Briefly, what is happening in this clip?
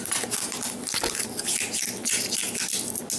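Tape being peeled and unwound from a taped-up key, a run of irregular crackles and sharp ticks as the adhesive pulls free.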